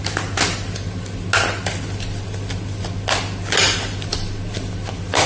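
Tarot cards being handled just out of view: about seven sharp clicks and taps at uneven intervals, the loudest right at the start, over a steady low hum.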